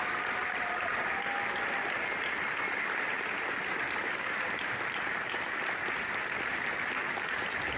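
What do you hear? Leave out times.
Audience applauding steadily, with a few cheers rising over the clapping.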